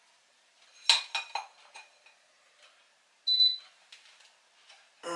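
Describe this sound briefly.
A metal utensil clicking and scraping around the rim of an aluminium flan mould.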